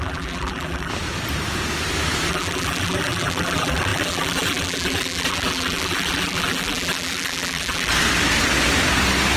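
Steady hiss of rain on a wet city street, with vehicle tyres spraying over the wet asphalt; the hiss swells over several seconds and is loudest about seven and a half seconds in.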